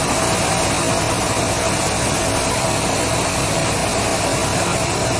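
Borewell drilling rig running steadily, its compressed air blasting muddy water and rock cuttings out of the bore around the drill rod. It makes a continuous rushing hiss with a faint steady hum underneath.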